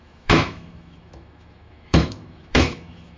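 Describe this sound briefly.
Kitchen knife smacked down on garlic cloves on a wooden chopping board to crush them.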